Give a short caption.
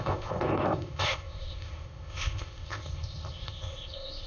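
Outdoor background.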